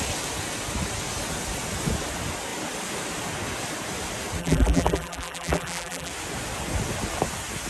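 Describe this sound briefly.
Heavy tropical downpour giving a steady, even hiss of rain. A few short low gusts of wind buffet the microphone.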